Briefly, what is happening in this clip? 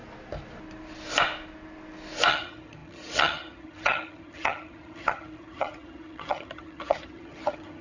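A kitchen knife slicing a carrot on a wooden cutting board: about a dozen sharp knocks, the first few slow.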